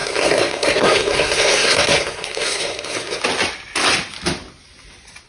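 Pink pineapple-print wrapping being crumpled and pulled open by hand around a folded T-shirt: a dense crinkling and crackling with sharp cracks about one and two seconds in, dying away after about four and a half seconds.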